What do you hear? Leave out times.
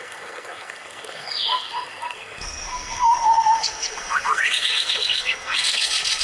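White-browed scimitar babblers calling.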